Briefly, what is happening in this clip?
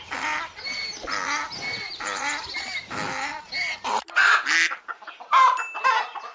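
Farmyard ducks and chickens calling.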